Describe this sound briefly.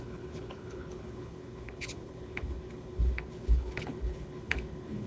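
Soft pastel stick on paper: faint scratching marks and scattered light clicks and taps.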